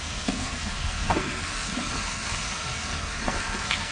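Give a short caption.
Chicken and masala sizzling in an iron kadai, with a steady frying hiss. A spatula scrapes and knocks against the pan a few times as the chicken is stirred.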